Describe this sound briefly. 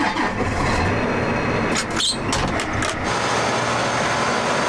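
A few clicks and knocks.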